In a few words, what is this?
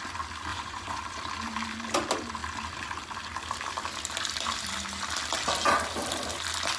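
frying fish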